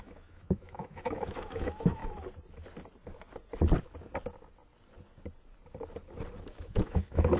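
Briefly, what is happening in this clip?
Tawny owl scrambling inside a wooden nest box and hauling a large bird carcass out through the entrance hole: claws scratching and knocking on the boards.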